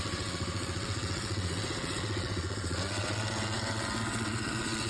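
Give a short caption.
Mini dirt bike's small petrol engine running at low speed with a fast, even pulsing note.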